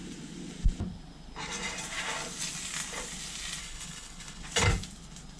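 Buttered grilled cheese sandwich sizzling faintly in a non-stick frying pan. There is a short low knock about half a second in and a sharp knock about four and a half seconds in.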